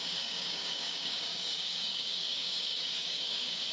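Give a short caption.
Horizontal band sawmill running with its band blade cutting through a log: a steady high hiss over a motor hum.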